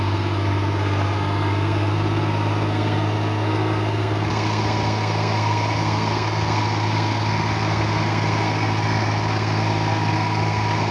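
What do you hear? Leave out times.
Diesel farm tractor engine running steadily at raised revs while its hydraulic lift tips a loaded trolley.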